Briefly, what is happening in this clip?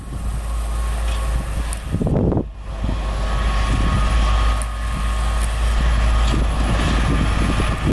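Case IH tractor's diesel engine running steadily as it pulls a sugar beet harvester, with the harvester's machinery running alongside, a continuous drone with a deep low rumble and a few steady whining tones over it.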